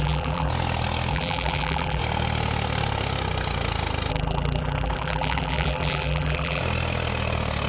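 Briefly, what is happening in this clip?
Two diesel tractor engines working hard under heavy load.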